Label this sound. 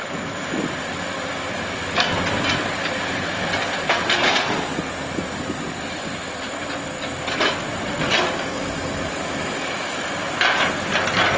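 excavator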